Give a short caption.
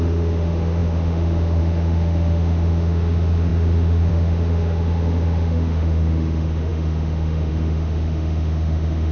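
Propeller plane's engine running steadily in flight.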